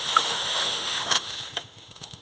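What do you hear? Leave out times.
A steady stream of water gushing down onto muddy fish in a mesh sieve, washing the mud off the catch.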